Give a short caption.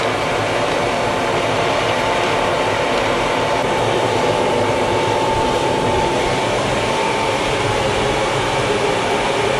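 Electric blower forcing air through a pipe into a charcoal-fired furnace: a steady rush of air and fire with a motor whine, which shifts slightly in pitch a few times. The furnace is at full blast, melting aluminium cans in a cast-iron crucible.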